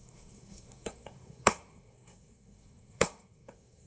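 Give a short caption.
Sharp chopping strikes of a blade into wood, irregularly spaced.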